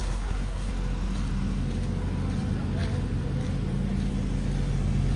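A motor vehicle's engine running steadily at low revs, a low even hum.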